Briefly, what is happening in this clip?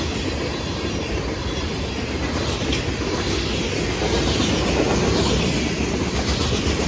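Freight cars of a passing CSX train rolling by close up: a steady rumble of steel wheels on the rails with a rhythmic clickety-clack over the rail joints.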